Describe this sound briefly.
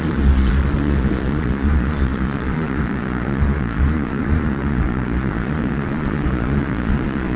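Wind buffeting the microphone outdoors: a continuous, gusty low rumble.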